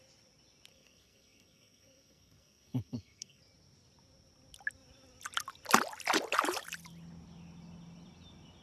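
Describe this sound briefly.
Insects calling.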